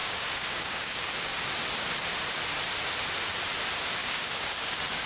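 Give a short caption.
Steady rain falling on grass and shrubs, an even hiss.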